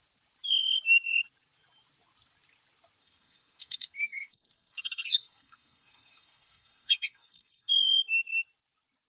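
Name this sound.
flycatcher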